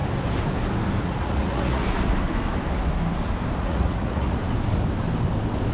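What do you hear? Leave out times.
City street traffic.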